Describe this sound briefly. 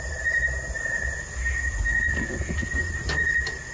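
Night insects calling: a steady high-pitched chirring that pulses on and off, over a fainter, higher continuous buzz. Low handling rumble runs underneath, with a few light clicks as a hand touches a door frame.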